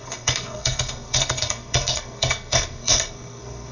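Computer keyboard typing: irregular keystrokes in short clusters as a terminal command is typed, the last stroke about three seconds in the loudest, then the typing stops.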